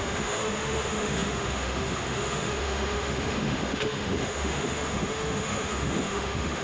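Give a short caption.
Kubota M6040 tractor's diesel engine running steadily under load while pulling a disc plow through wet paddy mud.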